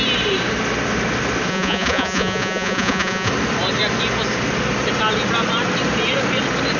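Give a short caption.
Steady drone of a Jacto K3000 coffee harvester's Yanmar engine running under harvesting load, heard from inside the cab, with a man's voice talking over it.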